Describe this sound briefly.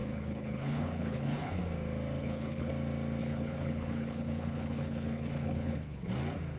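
Freshly overhauled 454 (7.4L) big-block V8 marine engine running on a test stand. It idles steadily and is blipped at the throttle several times.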